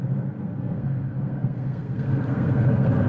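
A steady low machine hum, with a brief hiss near the end.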